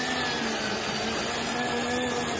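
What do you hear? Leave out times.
Motor of a home-built remote-control weed trimmer whining at high speed as it cuts grass, its pitch dipping and recovering again and again.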